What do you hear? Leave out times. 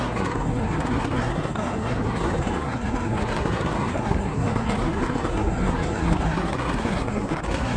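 Steady running noise of a moving train heard from on board, with heavy wind buffeting the microphone.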